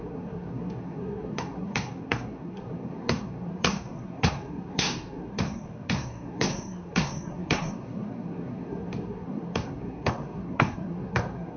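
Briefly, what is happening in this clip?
Hand hammer striking a red-hot Damascus steel bar on an anvil.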